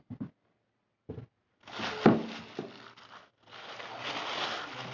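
Plastic bag crinkling and rustling as a clay cup is pulled out of it, with a few light taps at first and one sharp knock about two seconds in.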